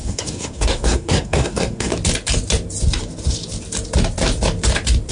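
Deck of cards being handled and shuffled by hand: a run of soft, irregular clicks and taps.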